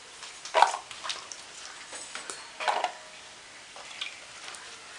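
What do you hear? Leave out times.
Hands washing peeled kochu muki (taro corms) in a bowl of water, splashing.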